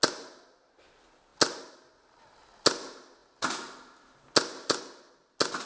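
Gas blowback airsoft gun firing about eight sharp single shots at irregular intervals, each with a short fading tail. Two of the shots come close together near the end.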